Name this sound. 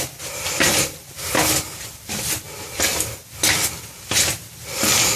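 footsteps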